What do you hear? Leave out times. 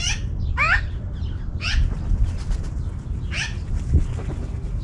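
Magpies calling.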